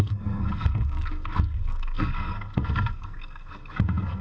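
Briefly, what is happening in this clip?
Kayak paddling heard muffled through a waterproof camera case on a chest strap: a loud, uneven low rumble of water and wind, with frequent knocks and clicks as the paddles work.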